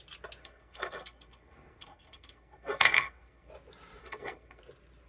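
Small clicks, scrapes and rattles of a plastic rocker switch and its metal push-on terminals being worked out of a metal power-bar case by hand, with a louder burst of handling noise about three seconds in.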